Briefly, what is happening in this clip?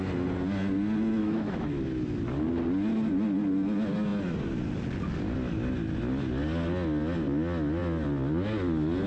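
Motocross bike's engine heard from on board, running hard and rising and falling in pitch again and again as the rider accelerates, shifts and backs off around the track.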